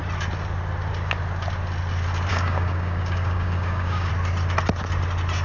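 Wrestlers moving on a backyard trampoline mat: faint knocks and shuffles over a steady low hum, with one sharp smack about five seconds in.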